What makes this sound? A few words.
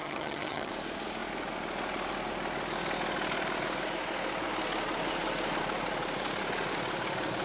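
diesel locomotive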